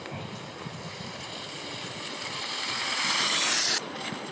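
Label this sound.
skis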